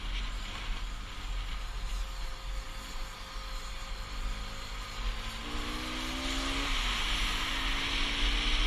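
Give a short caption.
Bajaj Pulsar RS200 motorcycle riding at speed. Its single-cylinder engine note rises and falls with the throttle.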